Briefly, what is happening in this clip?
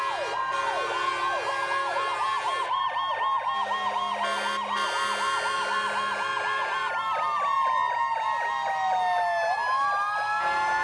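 Several fire truck sirens sounding at once, their wails rising and falling out of step with one another.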